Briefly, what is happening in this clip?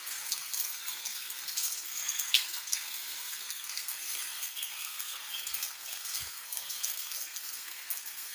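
Steady rain falling, an even hiss with many small drop ticks on wet surfaces.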